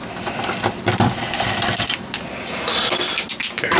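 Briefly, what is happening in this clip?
Small screws being backed out with a hand nut driver: an irregular run of scraping, clicking and ticking as the driver turns in the screw heads. Small metal taps come as the loose screws are set down on the table.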